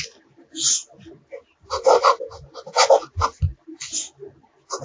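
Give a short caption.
Fountain pen nib writing cursive on Maruman Mnemosyne notebook paper: short, irregular scratching strokes in quick clusters with brief gaps between words.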